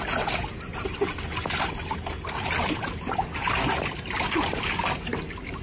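Shallow water in an inflatable pool splashing and sloshing as a German Shepherd puppy moves and paws about in it, with many small irregular splashes and drips and a busier spell of splashing around the middle.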